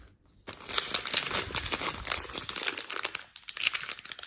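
Foil wrapper of a Panini Select trading-card pack crinkling as it is handled and torn open, starting under a second in.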